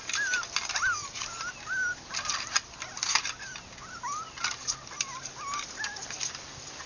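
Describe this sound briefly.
Miniature Pinscher puppies whining and squealing in short high runs while they play, over many quick clicks and scuffles.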